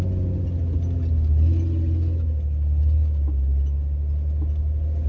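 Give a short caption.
Off-road vehicle's engine and drivetrain rumbling inside the cab as it drives a rough dirt trail, rising and falling with the throttle, with a few rattles over bumps.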